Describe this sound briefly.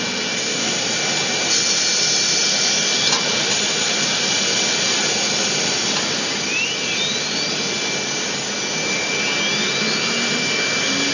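AXYZ Pacer CNC router cutting a wood sheet: a steady rushing noise from the spindle, cutter and dust extraction, with a constant whine.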